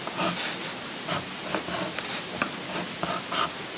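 Felt-tip marker drawing on notepad paper: a series of short, faint scratching strokes.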